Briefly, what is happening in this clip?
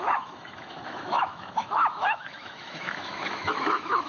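Yorkshire terriers barking and yipping excitedly in repeated short bursts while chasing a remote-control car.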